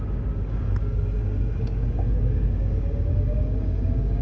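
Steady low rumble of a Boeing 747 rolling along the runway, heard from the flight deck, with an engine whine rising slowly in pitch as thrust is added to accelerate.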